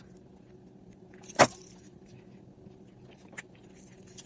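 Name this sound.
jewelry chain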